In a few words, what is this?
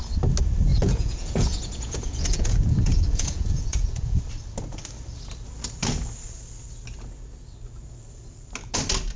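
door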